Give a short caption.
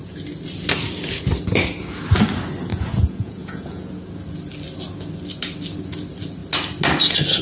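Hands squishing and patting raw beef mince into a burger patty, faint.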